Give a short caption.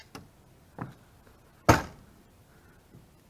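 A handful of irregular sharp knocks and clicks, as of things being handled and bumped on wood.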